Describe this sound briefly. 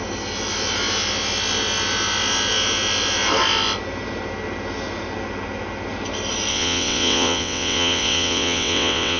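Wood lathe spinning a small mahogany finial while a turning tool takes light cuts.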